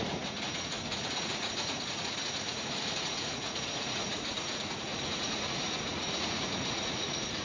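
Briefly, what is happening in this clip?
Wooden roller coaster train being pulled up the lift hill, its lift mechanism and wheels making a steady, rapid clatter.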